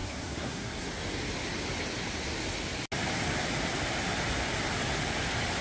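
Mountain stream rushing and cascading over boulders in a steady, even roar of water. It breaks off for an instant about halfway through, then carries on slightly louder as a close cascade.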